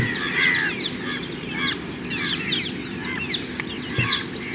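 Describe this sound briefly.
Many birds calling together in dense, chattering, squawking calls.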